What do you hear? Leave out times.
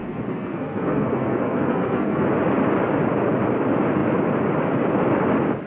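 Rushing, churning white water.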